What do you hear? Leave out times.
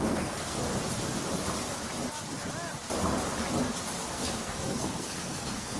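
Thunderstorm.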